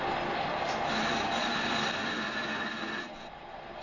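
Metal lathe turning down the outside of a small engine cylinder: the spindle runs with a steady whine while the tool cuts with a scraping hiss. The sound drops briefly near the end, then resumes.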